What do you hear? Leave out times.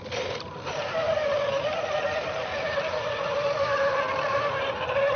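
Brushed electric motor and gear drivetrain of an RC scale GAZ-66 truck whining as it drives through shallow muddy water.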